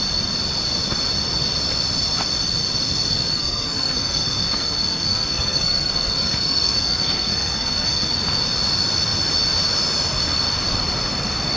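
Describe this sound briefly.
A chorus of cicadas giving a steady, high-pitched, unbroken buzz, over a low uneven rumble.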